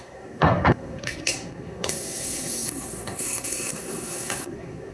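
Two quick knocks about half a second in, then a hiss of household cleaner being sprayed for a couple of seconds.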